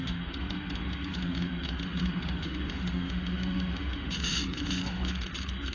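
TriField TF2 EMF meter's audio speaker giving off a fast, irregular crackle of clicks as it picks up a field, over a low hum that comes and goes.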